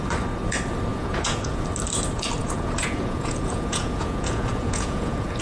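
Crunchy hard-shell taco crackling in faint, scattered crunches, about a dozen over several seconds, as the shell is chewed and handled close to the microphone.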